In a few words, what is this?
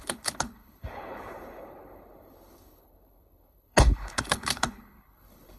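rifle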